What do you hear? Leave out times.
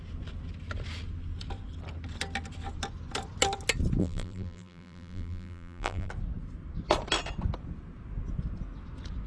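Metal spoon clinking and scraping against a cooking pot as rice is scooped and layered, in many short irregular clinks.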